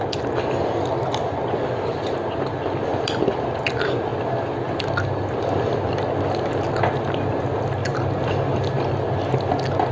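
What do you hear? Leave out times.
Fingers squishing and mixing rice with dal on a metal plate, with chewing and small scattered clicks, over a steady low background hum.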